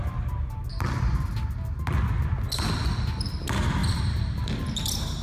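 Basketball dribbled on a hardwood gym floor, about five bounces roughly a second apart, with short sneaker squeaks on the court near the middle and the end.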